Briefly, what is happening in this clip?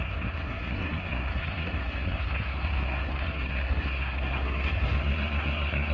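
Two diesel tractors, a Farmtrac 6055 and a Digitrac, running hard under full load as they pull against each other in a chained tug-of-war.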